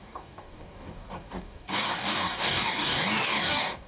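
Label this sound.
electric drill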